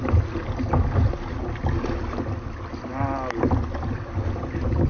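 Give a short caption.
Water slapping and lapping against a fishing kayak's hull, with irregular knocks and wind buffeting the microphone.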